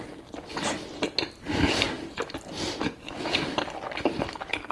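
Close-miked eating sounds: a string of irregular small clicks and rustles from chewing and from a knife and fork tapping and scraping on a plate.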